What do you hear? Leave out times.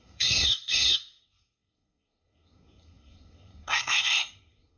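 Rose-ringed parakeet calling.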